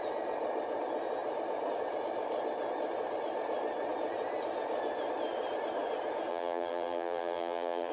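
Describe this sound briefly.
Radio-controlled model dump trucks driving. Their drive produces a steady mechanical drone with a higher whine that rises and falls.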